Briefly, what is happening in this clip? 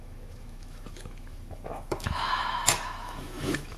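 Close-miked eating sounds: chewing and mouth clicks.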